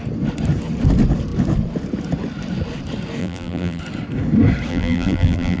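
Wind buffeting the microphone in uneven gusts, a low rumble that swells about four and a half seconds in.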